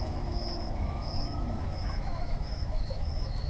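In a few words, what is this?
cricket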